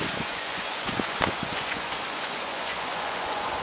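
Steady rain hiss, with a few sharp ticks in the first second and a half and a thin, high, steady tone over it.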